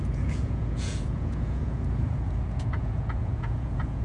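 Steady low drone of a truck's engine and road noise heard inside the cab, with a short hiss about a second in. From about three seconds in, the turn-signal relay ticks about three times a second as the truck signals right.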